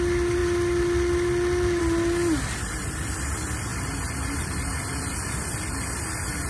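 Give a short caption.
Electric gear motors of a Huina 1593 RC excavator whining as the arm and bucket move. There are two spells.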